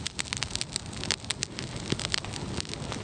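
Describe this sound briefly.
Campfire of dry twigs and branches burning, crackling with many irregular sharp pops over a soft steady rush of flame.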